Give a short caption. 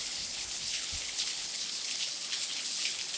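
Heavy rain falling steadily on trees and ground: a dense, even hiss of drops with fine pattering. A few brief low rumbles come through now and then.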